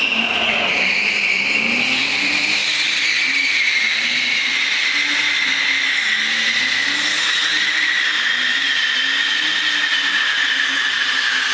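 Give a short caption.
A BMW's tyres squealing without a break as the car drifts in circles, the squeal slowly falling in pitch, heard from inside the cabin.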